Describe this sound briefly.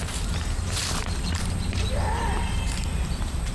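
Sneakers running on asphalt.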